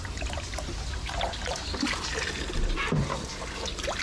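Water splashing and trickling as a hand moves about in a shallow plastic tub of water, with louder splashes about two and three seconds in.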